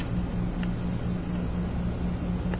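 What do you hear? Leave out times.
Steady low background hum with no speech, joined by a few faint small clicks.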